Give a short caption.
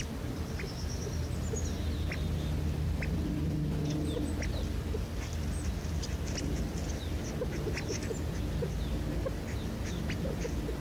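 California quail pecking at scattered birdseed close to the microphone: a faint, irregular run of small sharp clicks, with soft high notes now and then over a low steady hum.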